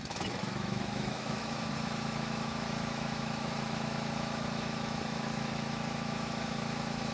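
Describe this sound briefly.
Exmark 36-inch commercial walk-behind mower's engine running steadily just after starting.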